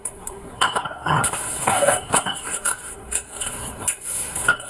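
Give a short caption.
Wire whisk stirring thick custard, its wires clinking and scraping against a stainless steel saucepan and later a glass bowl in quick, irregular strokes.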